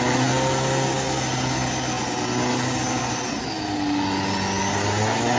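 Off-road 4x4's engine running hard under load as it climbs through deep mud. The revs sag a little past halfway, then pick up again near the end.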